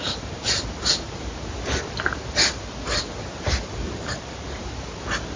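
Black Promarker alcohol-based felt-tip marker stroking on drawing paper: short, faint strokes about every half second to a second, with near silence between them.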